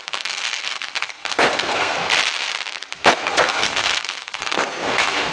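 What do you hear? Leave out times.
Aerial fireworks going off.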